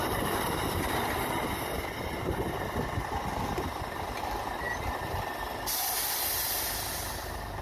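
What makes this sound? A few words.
dump truck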